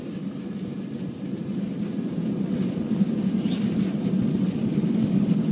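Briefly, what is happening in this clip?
Cabin noise of an Airbus A330-300 landing.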